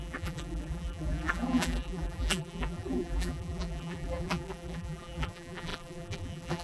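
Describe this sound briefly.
Irregular light metallic clicks and taps as an end mill is set into a keyed drill chuck and the chuck is tightened with a chuck key, over a faint steady low hum.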